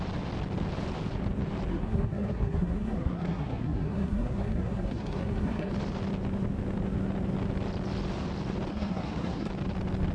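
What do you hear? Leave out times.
Wind rushing over the microphone while travelling fast down a winding paved mountain road, with a steady low hum underneath.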